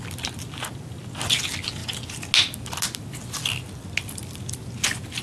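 Stiff, putty-like clear glitter slime being squeezed and stretched by hand: scattered soft sticky clicks and crackles, with two sharper pops about two and a half and three seconds in.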